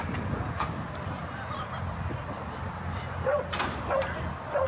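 A dog barking, about four short barks in the second half, as if eager to join the game. Occasional sharp clicks of hockey sticks and ball on the rink surface and a steady low hum lie underneath.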